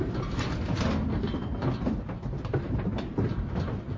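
Calves' hooves clattering and knocking on the metal floor of a livestock trailer as the cattle come off it, with the trailer and steel alley panels rattling: a dense, irregular clatter.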